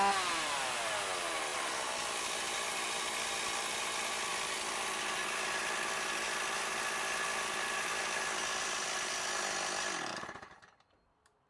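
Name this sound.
chainsaw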